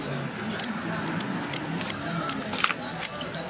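Camera shutters clicking over and over, about nine sharp clicks with the loudest about two and a half seconds in, over people's voices talking.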